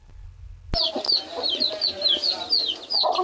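Newly hatching duckling peeping: a quick run of short, high, falling cheeps, about four or five a second. Near the start the sound cuts out for about a second.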